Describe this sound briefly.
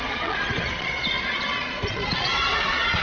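Volleyball players' voices calling and shouting in an echoing sports hall.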